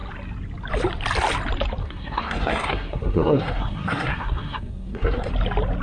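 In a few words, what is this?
water splashing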